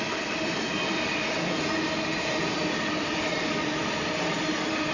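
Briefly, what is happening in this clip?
Freight train wagons rolling past close by.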